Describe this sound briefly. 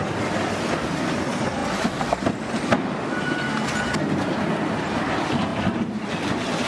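Heavy demolition machinery running with a steady rumbling din and occasional knocks.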